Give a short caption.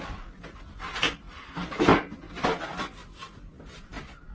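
Wooden boards and door parts being handled and set down on a table saw's metal top: several separate wooden knocks and clatters.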